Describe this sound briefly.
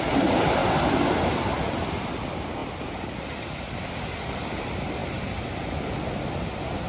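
Rough sea surf breaking on a sandy beach.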